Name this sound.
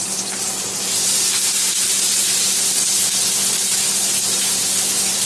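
frying food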